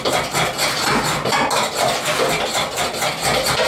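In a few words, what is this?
whisk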